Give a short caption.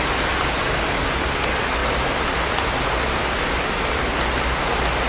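Steady rain falling.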